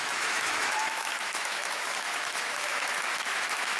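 Audience applauding steadily with many hands clapping.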